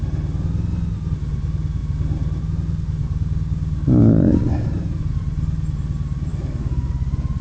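Honda CTX1300's V4 engine running at low speed as the motorcycle rolls slowly, a steady low rumble.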